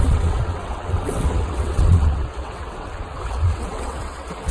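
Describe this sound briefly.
Shallow, foamy stream running along a dirt channel: a steady hiss of flowing water.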